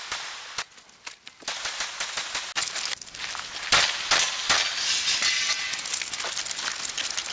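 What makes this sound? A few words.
pistol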